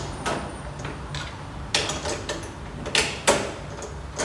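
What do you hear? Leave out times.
Plastic toy gears being pressed onto pegs on the side of a plastic baby walker: several irregular clicks and knocks of hard plastic on plastic.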